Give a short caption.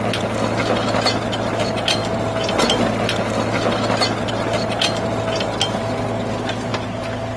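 Handcar rolling along a miniature railroad track: a steady rumble of wheels on rail, with frequent irregular sharp clicks and clanks.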